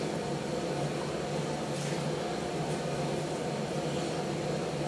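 Steady mechanical hum, even throughout, with faint brushing sounds about two and three seconds in as hands rub balm into a beard.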